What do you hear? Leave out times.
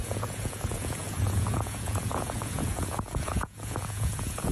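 Fast-flowing floodwater rushing in a steady, loud wash of water noise.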